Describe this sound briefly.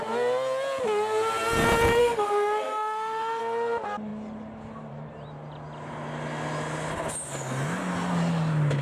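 Rally cars' engines revving hard up a hillclimb, pitch repeatedly climbing and dropping through gear changes and braking.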